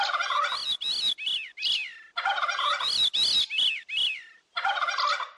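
Bird calls: rapid series of short rising-and-falling notes in three bursts, the first two about two seconds long and the last about one second.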